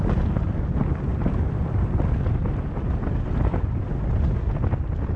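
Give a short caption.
Wind buffeting the microphone of a camera on a moving car, a steady low rumble that flutters, mixed with road noise from the car driving at city speed.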